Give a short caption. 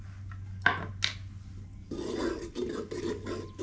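Metal utensils on a metal cooking pot.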